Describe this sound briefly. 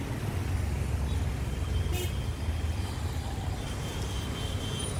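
Slow-moving, congested road traffic.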